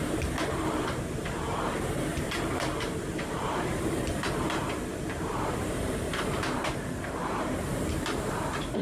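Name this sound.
rowing machine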